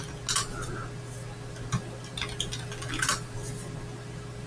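Computer keyboard keys clicking in a few scattered keystrokes, over a faint steady low hum.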